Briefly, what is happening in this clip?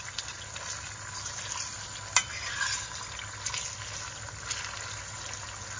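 Onions and pepper paste frying in a stainless steel pan with a steady sizzle.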